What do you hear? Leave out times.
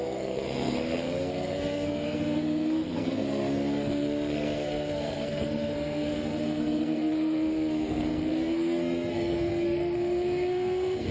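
Yamaha FZR400RR 3TJ's inline-four racing engine heard onboard at high revs.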